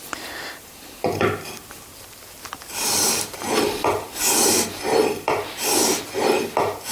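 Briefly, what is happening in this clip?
A blade clamped in a honing guide is pushed back and forth over micron-graded abrasive sheets on a glass plate, sharpening its edge.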